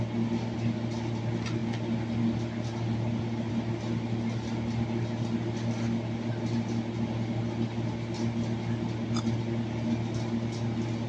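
A steady low machine hum with several even tones, from a running kitchen appliance or fan, and a few faint soft clicks and rustles as hands tear and handle samoli bread.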